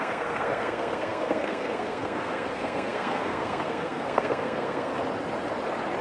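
Gauge 3 live-steam model of an LMS Coronation-class Pacific running past on garden track, giving off a steady rushing hiss of steam with no clear beat.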